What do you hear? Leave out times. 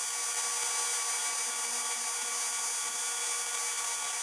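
AC TIG welding arc on aluminium buzzing steadily as filler rod is fed into the weld.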